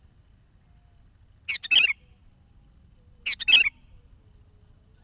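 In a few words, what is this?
bulbul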